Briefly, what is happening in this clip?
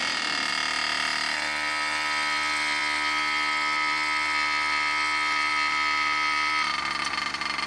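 Two-stroke gas engine of a 1/5-scale Primal RC Raminator monster truck running steadily.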